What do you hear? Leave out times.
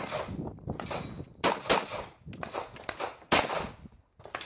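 9mm Glock 34 pistol fired rapidly, about a dozen shots, many in quick pairs, with short pauses between strings.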